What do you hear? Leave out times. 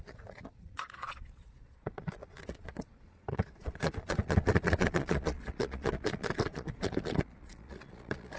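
Rapid scratching and rubbing of a hand on the textured plastic wheel arch liner close to the microphone, in two long spells with scattered clicks between.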